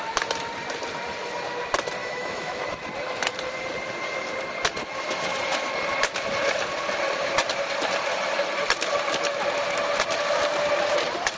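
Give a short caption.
Narrow-gauge electric tram running along its track, its motors whining in a slowly rising pitch as it gathers speed. The wheels click over the rail joints all the way through.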